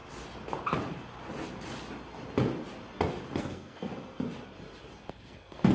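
Sparring strikes smacking into boxing gloves and guard, a handful of sharp hits with the loudest near the end, over shoes shuffling on a wooden floor.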